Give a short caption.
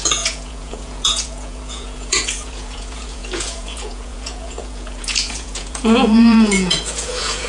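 Forks and spoons clinking and scraping on plates as two people eat, scattered clicks throughout over a steady low hum.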